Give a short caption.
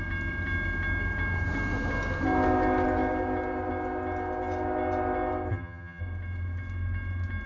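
Multi-chime air horn of a CSX freight train blowing for a grade crossing.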